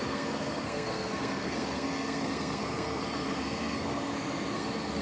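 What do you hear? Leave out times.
Diesel engine of a Lodal split-body side-loader garbage truck running as the truck pulls up.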